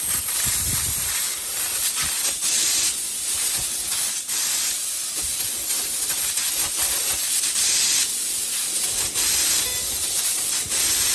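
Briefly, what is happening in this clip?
CNC fiber laser cutting sheet metal: a steady hiss of assist gas jetting from the cutting-head nozzle, with fine crackling from the cut.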